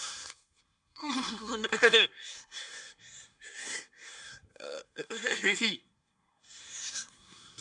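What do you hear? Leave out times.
A person's voice making breathy gasps.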